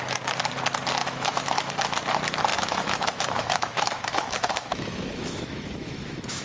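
Horses' hooves clip-clopping on a road, many strikes in quick succession, over the low hum of a quad bike engine. The hoofbeats stop about four and a half seconds in and give way to wind on the microphone.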